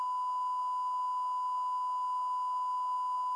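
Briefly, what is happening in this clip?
Steady 1 kHz reference test tone of a bars-and-tone video leader, one unwavering beep at constant pitch and level.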